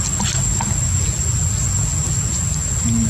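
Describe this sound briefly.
Forest ambience: a steady high-pitched insect drone over a low rumble, with scattered sharp clicks and ticks.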